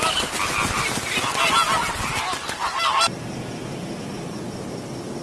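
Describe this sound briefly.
A large flock of flamingos honking and clamouring, with splashing and wing noise as they run across the water to take off.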